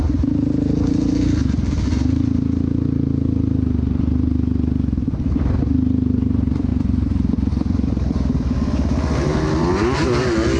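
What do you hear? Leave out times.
Yamaha Raptor 700R's single-cylinder four-stroke engine running under throttle, its pitch rising and falling as the rider accelerates and eases off.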